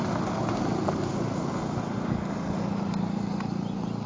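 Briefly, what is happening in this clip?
Heavy diesel trucks running as they pass on a wet hill road.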